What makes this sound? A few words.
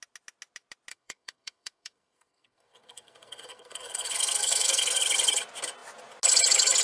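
belt sander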